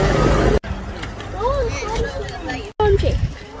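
A classic open-top sports car's engine running as it drives past close by, a low rumble that cuts off abruptly under a second in. Faint voices follow.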